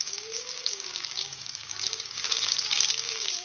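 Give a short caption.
Batter-coated drumstick pieces deep-frying in hot oil in a kadai.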